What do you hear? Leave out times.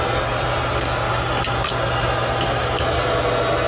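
A steady low hum over background hiss.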